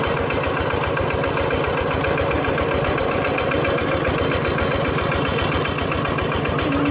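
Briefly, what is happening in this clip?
Small engine running steadily at low speed with a rapid, even chugging beat.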